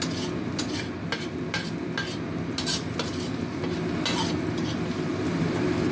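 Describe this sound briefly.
Metal spatula scraping and clicking against a stainless steel wok as diced carrot, shallot and garlic are stir-fried in oil, over a steady frying sizzle. The spatula clicks come in two spells.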